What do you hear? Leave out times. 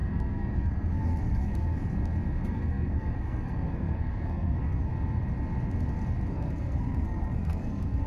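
Airbus A350-900's Rolls-Royce Trent XWB engines at takeoff power, heard from inside the cabin during the takeoff roll: a loud, steady rumble with a steady whine, and a few light rattles from the runway.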